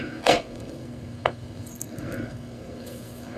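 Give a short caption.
Plastic phone cases being handled and snapped off and onto an iPhone: scattered clicks and knocks.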